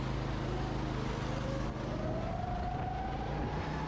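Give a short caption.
Go-kart engine running at racing speed, heard from the driver's seat, with its pitch rising and falling as the kart accelerates and slows through the corners.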